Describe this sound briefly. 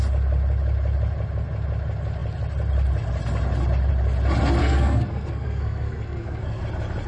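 Diesel engine of a custom Peterbilt hot-rod tractor with open chrome stacks, running loud.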